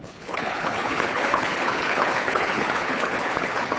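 Audience applause, rising about half a second in and holding steady.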